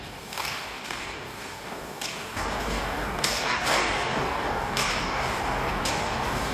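Aerosol spray paint can hissing against a wall in a series of bursts, fainter at first, then close and almost continuous from about two and a half seconds in, with a low rumble beneath.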